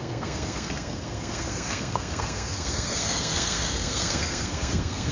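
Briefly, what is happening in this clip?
Wind buffeting the microphone.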